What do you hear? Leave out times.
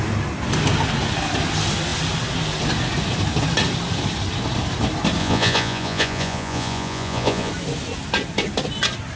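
Oil sizzling in a wok over a gas burner, while a metal spatula stirs and scrapes.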